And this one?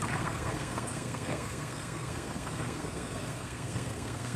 Sound effects > Animals
Water Birds - Aviary Ambience; Stream, Lesser Flamingos, Waldrapp Ibis Wing Flaps
Recorded with an LG Stylus 2022 at Chehaw Animal Park on January 13. I recorded red-ruffed lemurs the same day. Waldrapp ibis wing flapping at 0:22 timestamp.
aviary, bird, birds, flamingo, flap, ibis, lesser-flamingo, northern-bald-ibis, stream, wing, zoo